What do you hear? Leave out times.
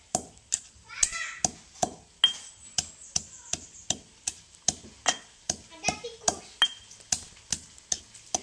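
Granite pestle pounding dried, crumbly pieces in a granite mortar.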